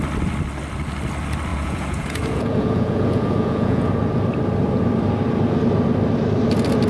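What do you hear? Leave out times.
A boat's motor running steadily under way, with wind and water rush.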